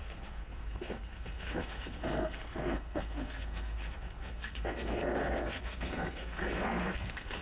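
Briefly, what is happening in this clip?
Blue-nose pit bull puppies, about four weeks old, giving short, high cries in bursts as they wrestle.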